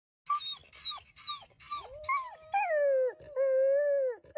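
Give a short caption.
Young spotted hyena calling.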